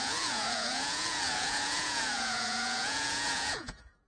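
FPV quadcopter's motors and propellers whining loudly, the pitch rising and falling with the throttle. The whine cuts off abruptly near the end as the drone touches down.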